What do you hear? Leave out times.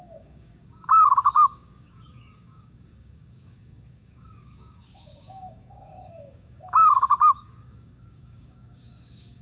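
Zebra dove cooing.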